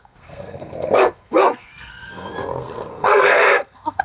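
A person imitating a dog: two short barks a second or so in, then a longer, rougher bark a little after three seconds.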